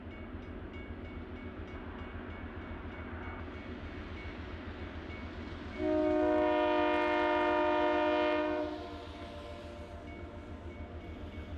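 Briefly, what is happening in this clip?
GE C30-7 diesel locomotives rumbling with a low, steady throb as they approach, with two long blasts on the air horn.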